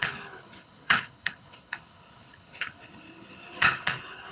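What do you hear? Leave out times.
Loudspeaker wired through a capacitor to a homemade switch-mode power supply's output, giving sharp irregular pops as the lead makes and breaks contact. Between the pops are faint whining tones: the supply's output noise made audible.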